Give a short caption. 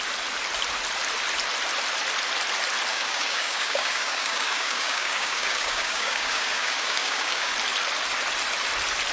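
Woodland brook flowing and babbling in a steady, even rush, the gentle rushing made by air bubbles mixed into the moving water.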